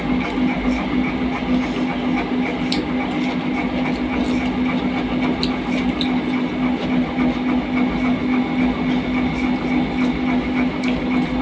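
A steady mechanical hum with a fast, even flutter, with a few faint clicks of fingers against a steel plate as rice and curry are mixed by hand.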